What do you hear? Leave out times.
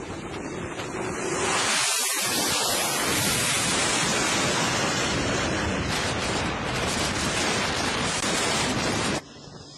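Loud jet engine noise from an F/A-18 Hornet leaving an aircraft carrier's deck.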